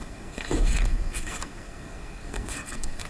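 Short rustling, scraping handling noises close to the microphone, one burst about half a second in with a light bump at its start and a smaller one near the end.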